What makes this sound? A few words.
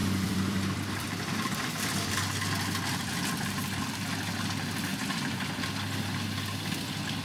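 combine harvester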